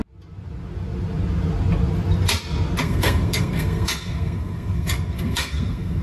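Sharp clicks of a Rinnai commercial gas rice cooker's ignition lever being pressed and its igniter sparking to light the burner, about eight clicks spread over three seconds, over a steady low hum.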